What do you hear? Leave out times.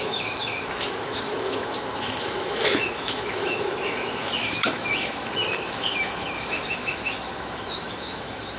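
Songbirds chirping and calling on and off over a faint background hiss, with a few sharp clicks.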